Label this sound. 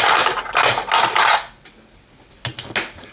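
lock follower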